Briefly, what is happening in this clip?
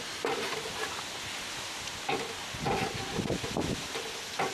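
Oil-soaked wooden rigging blocks being handled in a metal tin: irregular sharp knocks and clatters as the blocks bump against the tin's sides and each other.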